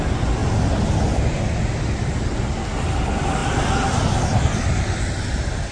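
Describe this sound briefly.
A car drives past on a snow-covered road.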